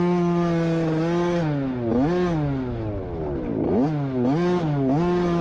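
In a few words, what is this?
dirt bike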